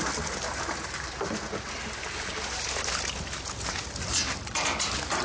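Rushing, splashing water as a load of live crucian carp is released into a fishing pond, full of rapid small splashes, over a steady low hum.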